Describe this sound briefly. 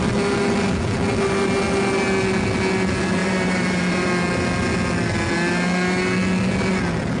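O.S. 61 SF two-stroke glow engine on an Ultra Easy Stick RC plane running steadily at high throttle in flight, heard up close from on board. Its pitch dips and wavers.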